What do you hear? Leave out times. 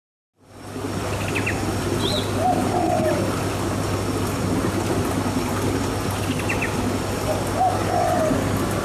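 Doves cooing.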